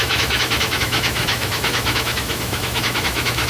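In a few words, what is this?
dog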